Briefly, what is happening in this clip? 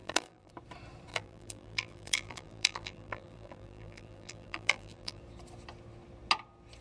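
Scattered metallic clicks and clinks of a socket wrench working the 12 mm starter-bracket bolt.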